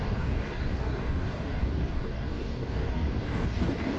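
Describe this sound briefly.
Green Line Express passenger train running at about 100 km/h: a steady, loud rumble of wheels on the track.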